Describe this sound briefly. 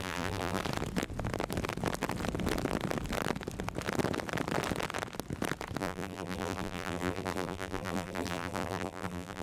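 Hurricane-force wind gusting and driving heavy rain, buffeting the microphone with a loud, low rumble.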